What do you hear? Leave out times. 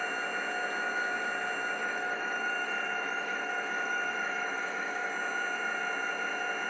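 A model freight train running steadily along the track, a continuous mechanical whir of motor and wheels on rail.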